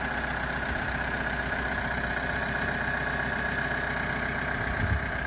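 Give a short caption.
Zetor Major 85 tractor's diesel engine idling steadily.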